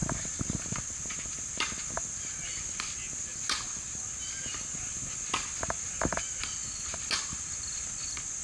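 Sharp pops of a tennis ball being struck and bouncing on a hard court, irregular, every second or two, over a steady high chirring of insects.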